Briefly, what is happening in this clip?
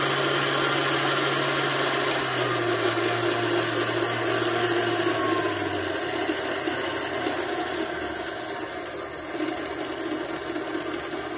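Vintage Hobart KitchenAid K45SS stand mixer switched on and running unloaded, its flat beater spinning with no bowl.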